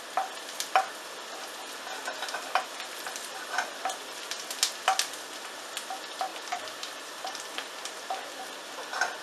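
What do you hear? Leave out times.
Chopped onion and garlic sizzling in oil in a frying pan while a wooden spoon stirs them, knocking against the pan.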